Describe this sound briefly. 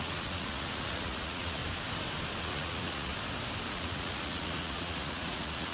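Waterfall heard close to its foot: a loud, steady rush of falling water pounding into the pool, unchanging throughout.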